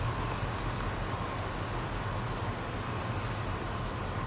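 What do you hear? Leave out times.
A cricket chirping outdoors.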